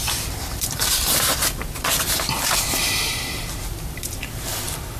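Pages of an old newsprint comic book being turned by hand: dry paper rustling and crinkling, with a sharp crackle about two seconds in.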